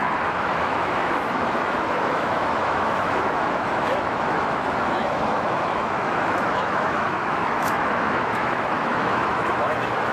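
Steady, even roar of outdoor background noise, with a few faint clicks about three and a half and seven and a half seconds in.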